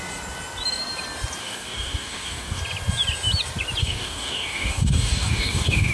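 Small birds chirping and warbling in short, varied phrases. Wind gusts rumble on the microphone over the last second and a half.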